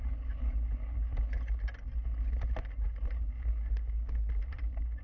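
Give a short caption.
Wind buffeting the microphone of a handlebar-mounted action camera while a mountain bike rolls fast over a dirt and gravel track, making a steady heavy rumble. Scattered sharp clicks and rattles come from the tyres on gravel and the bike's parts.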